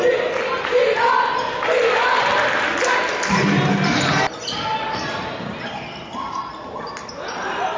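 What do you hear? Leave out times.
A basketball being dribbled on a gym floor, with crowd and bench voices in the gym.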